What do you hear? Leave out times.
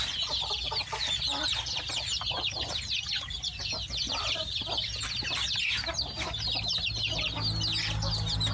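A brood of young chicks peeping constantly, many short high cheeps overlapping.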